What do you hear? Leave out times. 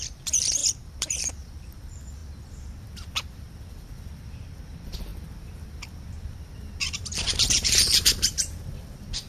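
European starlings giving short chirps and squawks, scattered through.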